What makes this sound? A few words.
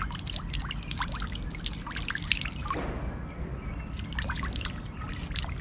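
pouring water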